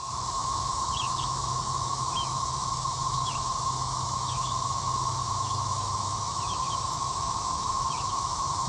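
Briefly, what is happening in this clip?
Chorus of 13-year periodical cicadas, which the uploader takes for Brood XXIII: a steady, unbroken drone at one pitch with a fainter high hiss above it. Short bird chirps come through now and then.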